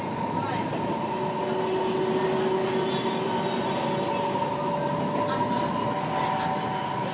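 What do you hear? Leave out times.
Inside a C151 metro train car with Mitsubishi GTO-chopper traction, running between stations: a steady rolling noise of wheels on rail.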